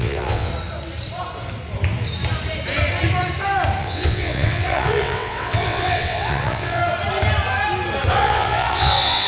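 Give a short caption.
Basketball dribbling and bouncing on a hardwood gym floor, with players and spectators calling out in an echoing hall. A short, high referee's whistle sounds a few times.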